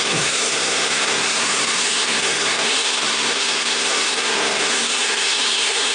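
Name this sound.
shop vacuum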